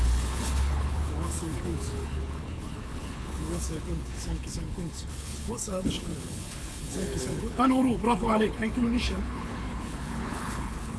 Père-Lachaise, Paris, France - Pere-Lachaise Market at Ménilmontant
Pere-Lachaise Market
Bd de Menilmontant, between rue des Panoyaux and rue des Cendriers.
Tuesday, Friday, 7 a.m. to 2.30 p.m.
Zoom H4n
8 August, 10:30